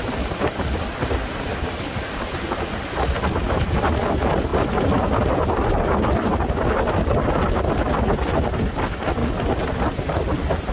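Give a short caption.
Wind buffeting the microphone and rushing water aboard a jet boat travelling fast on a river.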